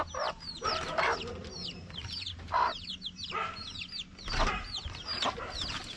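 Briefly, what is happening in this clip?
A brood of chicks peeping in quick, high falling chirps, with a mother hen clucking in between and a few sharp knocks.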